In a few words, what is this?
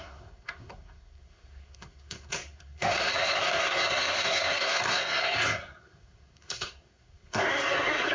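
milling machine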